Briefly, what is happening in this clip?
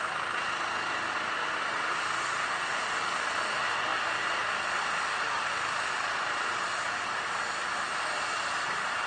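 Eurocopter EC135 air-ambulance helicopter running on the ground with its rotor turning.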